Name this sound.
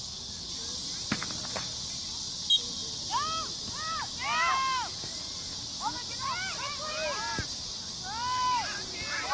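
crowd voices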